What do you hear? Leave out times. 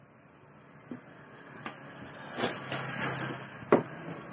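Square steel bars and a round steel rod being handled and set down on a wooden work surface: scattered metal knocks and clinks.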